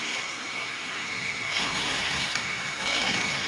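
Handheld electric mixer running steadily, its beaters whisking eggs and sugar in a bowl, with a steady high whine over the motor noise. The sound swells briefly twice in the second half.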